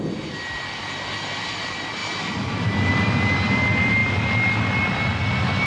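Jet aircraft engine running: a thin high whine drifting slightly upward over a rumble that grows louder about two and a half seconds in.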